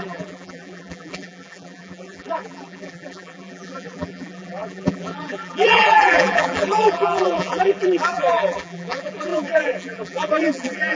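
Players shouting to each other across an open football pitch. The loudest call comes about halfway through and is followed by more scattered calls. A few sharp knocks are heard as well.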